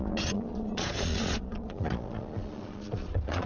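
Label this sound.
power tool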